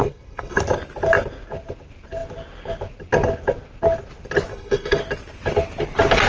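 Irregular light clicks, taps and scrapes from the air cleaner housing as it is worked open by hand to take out the old air filter element, with a busier, louder cluster near the end.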